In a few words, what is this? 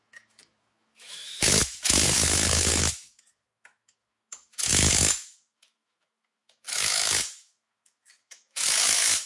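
power tool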